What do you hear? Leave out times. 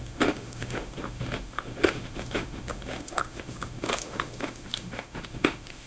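Biting into and chewing KFC fried chicken: crackly crunches of the breading with chewing between them.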